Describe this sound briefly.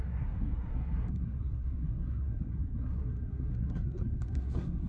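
Steady low rumble of an Airbus A350 cabin.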